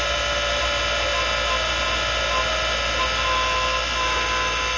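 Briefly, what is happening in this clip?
Small wood lathe spinning a walnut and green-inlay pen blank on a mandrel while it is worked by hand.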